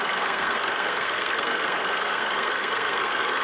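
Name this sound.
machine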